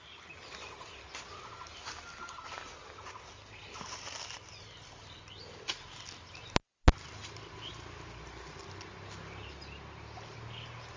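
Outdoor ambience with faint bird chirps and the rustle of hands rummaging through wet leaves and mud. About six and a half seconds in, the sound cuts out for a moment between two sharp, loud clicks.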